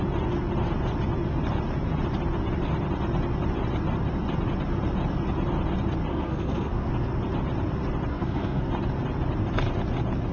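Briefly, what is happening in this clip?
Steady engine and tyre noise of a moving car, heard from inside the cabin, with a couple of brief clicks.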